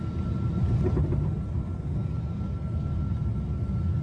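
Airliner cabin noise heard from inside the passenger cabin: a loud, steady low rumble of engines and airflow with one thin, steady high whine over it.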